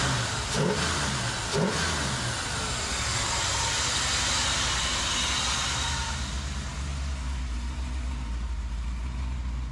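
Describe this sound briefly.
Chevrolet C10's V8, just converted from carburettor to throttle-body fuel injection, running at idle after its first start on the new system.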